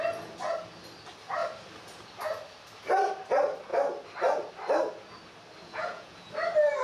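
A dog barking repeatedly, single barks at first, then faster and louder barks about three seconds in, with a longer falling whine near the end.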